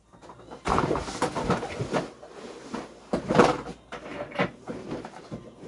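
Knocks and rustling of a person settling at a desk and leaning on it: a cluster of rustles and knocks about half a second in, and the loudest knock just before the middle.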